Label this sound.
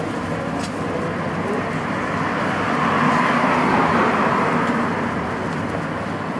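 traffic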